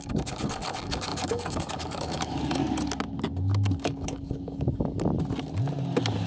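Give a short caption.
Quarter-inch ratchet clicking in long, fast runs as 10mm bolts on a plastic lower dash panel are backed out.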